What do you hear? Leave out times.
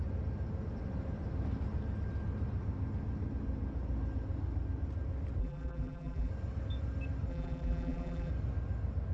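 Diesel locomotive idling: a steady, loud low rumble with a constant hum over it.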